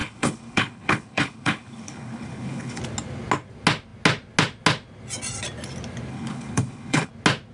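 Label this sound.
hammer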